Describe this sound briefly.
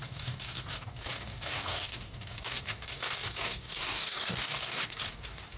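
Silk sarees being handled: rustling and crinkling of the cloth as it is moved and a folded katan silk saree is laid down.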